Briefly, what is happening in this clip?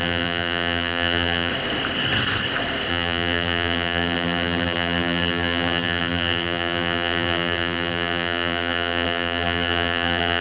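Suzuki GSR750's inline-four engine running at road speed under a steady rush of wind and road roar.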